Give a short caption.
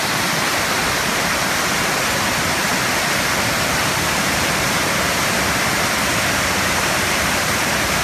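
River rapids: whitewater rushing steadily over and between boulders.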